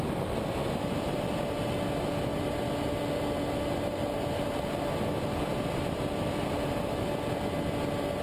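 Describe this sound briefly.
Wind rushing over a Multiplex EasyStar II foam model plane in flight, with the steady whine of its electric pusher propeller, recorded by the camera on board.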